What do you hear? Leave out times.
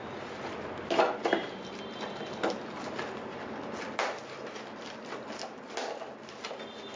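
Small cardboard box being jabbed and prised open with a screwdriver: irregular sharp clicks, knocks and short scraping, tearing sounds of the steel blade against cardboard and packing tape.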